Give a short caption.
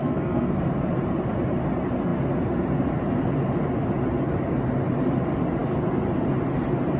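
Steady drone inside a jet airliner's cabin in flight: engine and rushing-air noise, even throughout, with a faint low hum.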